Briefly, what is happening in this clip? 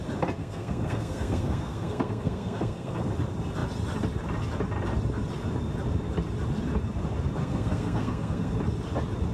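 Empty log train rolling slowly on jointed track, heard from on board a flat car: a steady low rumble of the cars, with scattered sharp clicks and clanks from the wheels and couplings.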